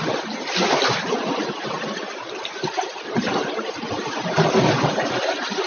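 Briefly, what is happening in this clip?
Water splashing and sloshing, rising and falling in loudness.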